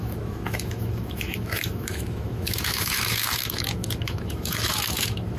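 Crinkling, crunching handling noise: a few sharp clicks and two longer rustling bursts in the middle, over a steady low background hum.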